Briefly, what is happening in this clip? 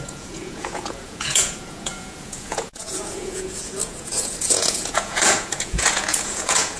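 Scattered light crinkles and clicks of aluminium foil trays as card lids are pressed on and the foil rims crimped down over them.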